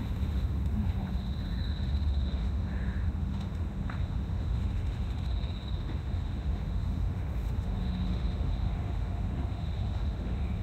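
Outdoor ambience: a steady low rumble with a short, high-pitched trill that recurs several times.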